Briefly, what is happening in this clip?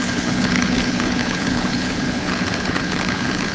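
Cabin noise of a Boeing 767-300ER at takeoff power.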